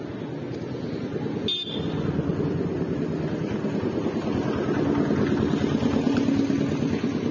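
Engine of a passing motor vehicle, a low rapid throb that builds to its loudest around the middle and then eases off, with a short horn toot about one and a half seconds in.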